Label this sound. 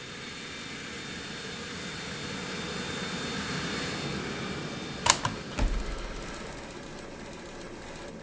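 noise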